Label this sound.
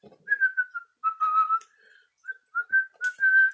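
whistling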